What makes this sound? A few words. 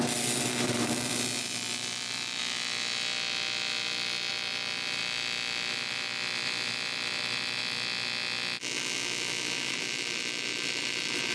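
TIG welder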